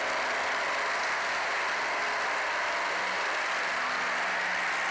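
A monster truck's engine running loud and steady as the truck drives across the dirt.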